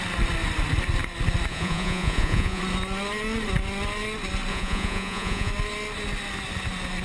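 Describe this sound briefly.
Two-stroke shifter kart engine revving hard and buzzing. Its pitch climbs in repeated rising sweeps as it pulls through the gears and drops back at each shift or lift.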